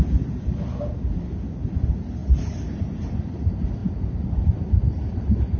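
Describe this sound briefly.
Freight train's boxcars rolling past close by: a steady heavy rumble and rail clatter.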